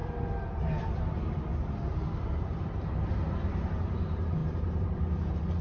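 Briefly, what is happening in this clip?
Interior of a Dennis Trident double-decker bus on the move: the diesel engine and driveline run steadily under the floor, with occasional sharp knocks and rattles from the body and fittings.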